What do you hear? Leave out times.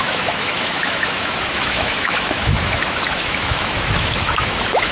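Shallow stream water trickling steadily over pebbles and around rocks, with a few brief sharp ticks.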